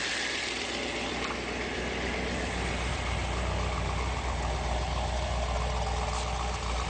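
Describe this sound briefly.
Chevy V8 in a Datsun 240Z idling steadily, a deep low rumble from its twin exhaust tips.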